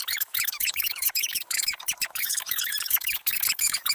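Fast-forwarded speech from a recording, pitched up into rapid, high, squeaky chatter.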